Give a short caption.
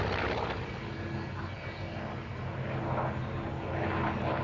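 World War II Navy radial-engine propeller warbirds making three low fly-bys. Each engine sound swells and drops in pitch as the plane passes.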